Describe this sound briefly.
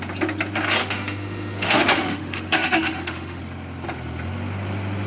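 Case backhoe loader's diesel engine running steadily, its note stepping up and down several times as the backhoe hydraulics take load.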